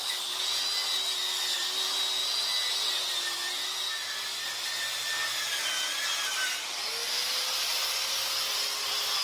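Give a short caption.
Electric angle grinder running under load, its cleaning wheel scrubbing rust off the face of a cast iron lathe faceplate. The motor's whine wavers and sags as the wheel is pressed into the metal.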